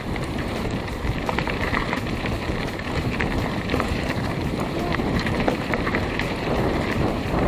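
Wind rushing over the microphone of a camera on a moving mountain bike, mixed with the tyres rolling over a dirt track and small rattling clicks from the bike.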